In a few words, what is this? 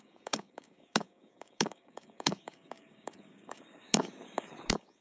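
rifle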